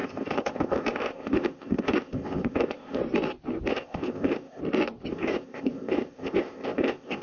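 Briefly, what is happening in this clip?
Dry chalk being chewed and crunched close to the microphone, a dense run of rapid, gritty crunches.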